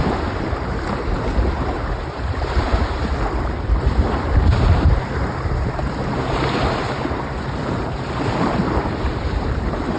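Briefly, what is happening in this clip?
Small sea waves lapping and washing up onto a sandy shore.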